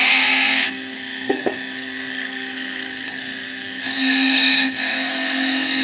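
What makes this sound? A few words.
wood lathe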